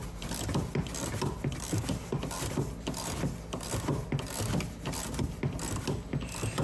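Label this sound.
ratchet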